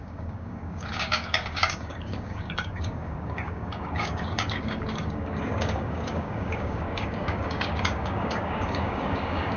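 A Shih Tzu eating dry kibble from a bowl with a stainless-steel insert: crunching and scattered clicks of kibble against the metal, with a quick run of sharper clicks about a second in.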